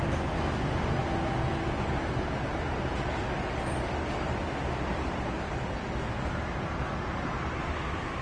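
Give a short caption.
Diesel train running steadily.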